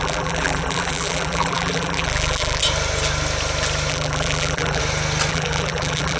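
A steady low machine hum that gets louder about two seconds in, with scattered light clicks and clinks over it.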